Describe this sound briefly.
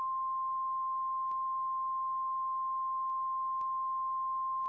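Line-up reference tone accompanying SMPTE colour bars at the head of a videotape.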